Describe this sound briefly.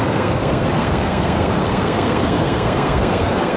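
Ocean surf washing steadily on the beach, with wind buffeting the microphone.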